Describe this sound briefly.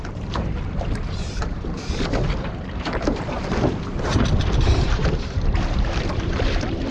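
Water rushing and splashing along the hulls of a Nacra 15 sailing catamaran under way, with wind buffeting the microphone in a low rumble.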